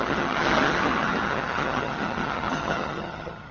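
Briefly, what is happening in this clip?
A KiHa E130 diesel railcar passing close by over a level crossing.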